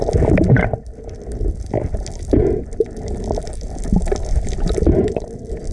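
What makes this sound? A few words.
water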